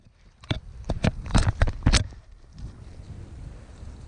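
A quick run of sharp clicks and knocks over about a second and a half, such as close handling noise, then a steady low rumble of wind on the microphone.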